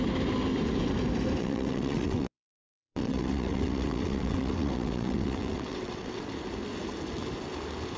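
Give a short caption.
Street traffic with a tram passing on its rails: a steady mix of vehicle rumble and road noise.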